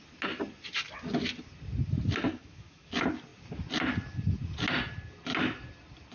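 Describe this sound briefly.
Kitchen knife chopping onion on a wooden cutting board.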